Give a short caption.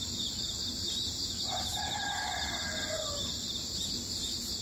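Crickets chirping in a steady, fast trill.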